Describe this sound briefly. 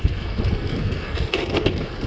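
Wind buffeting the microphone while riding a heavy city-share bicycle on asphalt, a steady rumble of wind and rolling tyres. A few sharp knocks come through along the way.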